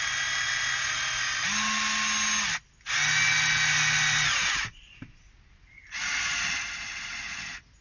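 Cordless drill driving self-drilling screws into softwood, in three runs of the motor. The first run speeds up about one and a half seconds in, and the last is shorter and quieter.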